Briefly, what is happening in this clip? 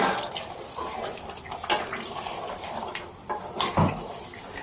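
A wooden spatula stirring and scraping mutton and spinach in a metal pot, knocking irregularly against the pot, over a steady sizzle of the frying mixture.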